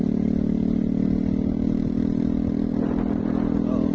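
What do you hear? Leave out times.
Motorcycle engine running steadily while riding along a gravel road.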